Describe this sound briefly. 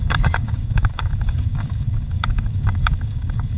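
Vehicle driving over a rough dirt road, heard from inside the cabin: a steady low rumble of engine and tyres, with frequent short knocks and rattles as it rolls over bumps and stones.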